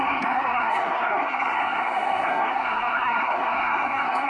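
Steady FM receiver hiss from a Yaesu FT-847 tuned to an amateur FM satellite downlink, with no station speaking. It is the open-squelch noise of the channel heard between overs.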